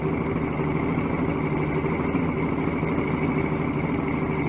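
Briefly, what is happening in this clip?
Two-stroke outboard motor idling steadily at an even pitch, running smoothly after ten years of sitting.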